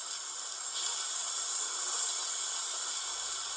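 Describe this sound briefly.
Steady steam hiss from the YouChoos sound decoder in a Hornby Royal Scot model locomotive, played through its small speaker, with no chuffs.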